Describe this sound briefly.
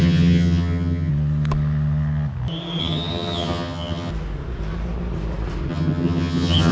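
Rally car engines at full throttle on a gravel stage, heard across several abruptly cut clips. The engine notes rise and fall with gear changes and pass-bys.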